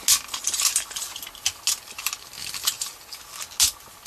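Plastic and die-cast parts of a Blue Raker transforming robot toy clicking and rattling as they are handled and fitted together by hand. Two sharp clicks stand out, one about a third of a second in and a louder one near the end, among lighter taps.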